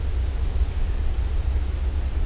Denmark, ME - Beaver Pond Rd
Walking around the woods. Recorded with Usi mics on a Sound Devices 633